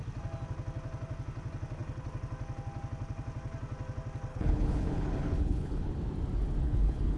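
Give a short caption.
Ag-Cat crop-duster biplane's radial piston engine running steadily with an even, rapid throb.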